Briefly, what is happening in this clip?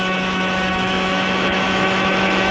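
Electric motor and propeller of a Tek Sumo RC flying wing, heard from its onboard camera.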